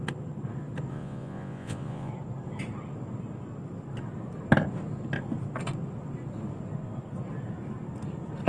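Small plastic humidifier parts ticking and clicking as they are handled and poked with a thin metal tool, with two sharper clicks about halfway through and near the end, over a faint steady background hum.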